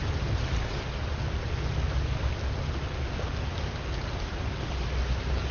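Wind rumbling on the microphone over the steady rush of a shallow river.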